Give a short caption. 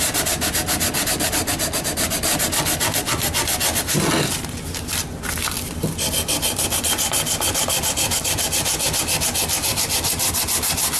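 Sandpaper rubbed by hand in quick back-and-forth strokes over an old wooden hand-saw handle, along the grain, taking off loose old finish and paint.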